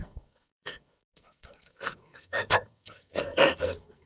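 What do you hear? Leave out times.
A rock climber breathing hard from exertion on a hard climb, in irregular heavy gasps, some close and deep.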